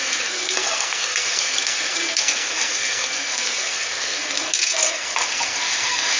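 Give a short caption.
Onion and ginger-garlic spice paste sizzling in oil in a stainless steel kadhai while a spatula stirs it, with scattered sharp taps and scrapes of the spatula against the pan.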